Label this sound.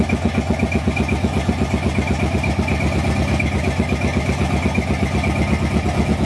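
car engine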